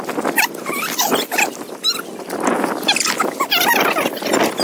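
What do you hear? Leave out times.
Wet beach pebbles and stones crunching and clattering irregularly as someone walks over the shingle and handles the stones while looking for crabs.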